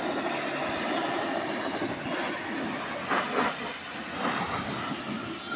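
Pressure washer blasting a jet of water onto a motorcycle: a steady spraying hiss, with a few louder surges a little past the middle.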